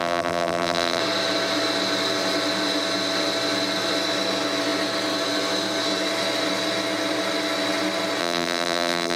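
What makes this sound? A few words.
lathe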